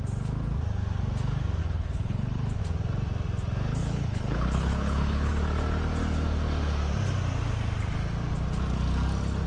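Motor scooter engine at low speed, its note rising and falling as the throttle is worked, then running at a steadier, stronger note from about halfway through.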